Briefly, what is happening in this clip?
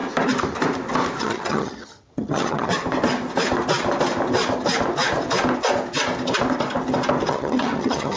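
Fore plane with a heavily cambered iron cutting across the grain of a rough-sawn board in quick, repeated strokes, taking down a high spot.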